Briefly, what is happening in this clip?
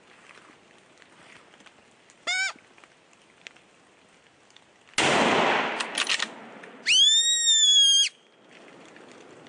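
A short, high bleat from a deer fawn call.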